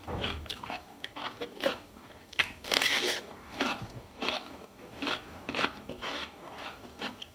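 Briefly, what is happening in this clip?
Close mouth sounds of eating: soft chewing clicks.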